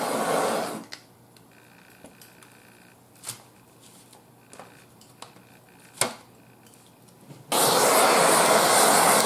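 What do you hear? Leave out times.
Kitchen blowtorch flame running steadily as it sears sauce-brushed grilled eel.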